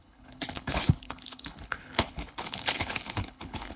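Cellophane shrink-wrap being torn and peeled off a sealed plastic Blu-ray case: a run of irregular crinkling and crackling that starts about half a second in.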